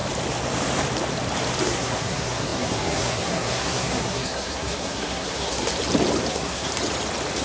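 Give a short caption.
Steady rushing wash of water, mixed with wind noise, from large container ships passing close and pushing bow waves.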